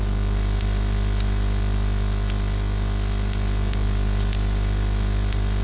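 Steady electrical mains hum with hiss from the recording microphone, with about ten faint, sharp clicks scattered irregularly through it.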